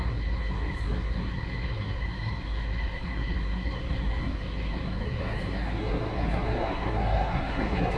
小港區正苓里, Kaohsiung City - Red Line (KMRT)
from Kaohsiung International Airport station to Siaogang station
Kaohsiung City, Taiwan